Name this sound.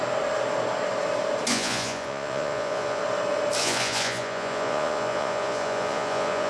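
food dicer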